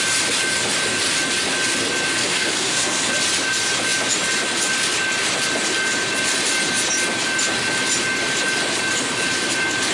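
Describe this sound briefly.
Freight train of coil cars loaded with steel coils rolling steadily past: a continuous rolling rumble and rattle of the cars' wheels on the rails, with a thin steady high whine over it.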